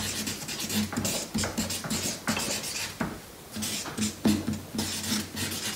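Felt-tip marker writing on flip-chart paper: faint, short irregular strokes, with a brief pause partway through.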